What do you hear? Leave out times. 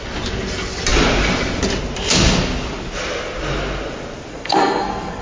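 Elevator doors and gate being worked.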